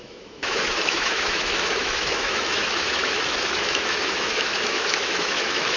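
Fast, shallow river water running over rocks in a riffle close to the microphone: a loud, steady rush that cuts in suddenly under half a second in.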